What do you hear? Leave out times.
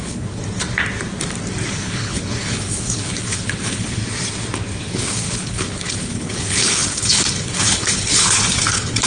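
A sponge scrubbing through thick, wet Lemon Comet cleanser paste mixed with Pine-Sol.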